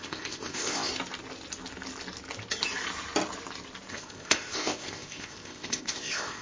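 Metal spatula stirring a thick taro-and-potato curry in a metal kadai, scraping and knocking irregularly against the pan.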